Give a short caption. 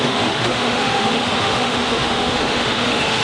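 Steady mechanical background hum and hiss, like ventilation or machinery running in a workshop, with no distinct tool clicks or knocks.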